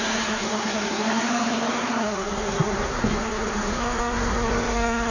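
DJI Air 2S quadcopter's four motors and propellers spinning as it lifts off the table and hovers. The whine holds several steady tones together, with a brief dip in pitch about one and a half seconds in before it settles.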